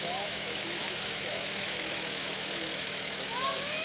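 Steady outdoor hiss across the slope with a faint low hum, and a few faint distant voices of spectators.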